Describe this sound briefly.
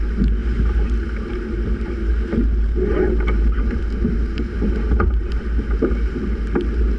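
Strong wind buffeting the microphone in a constant low rumble, with water rushing and breaking along the hull of a Melges 24 sailboat sailing hard in 30-knot-plus winds.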